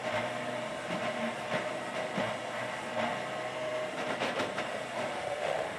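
Yanmar mini excavator's diesel engine running under load with a steady, wavering hydraulic whine as the upper body swings and the bucket digs. Scattered sharp clanks and knocks from the bucket and pins working against rock.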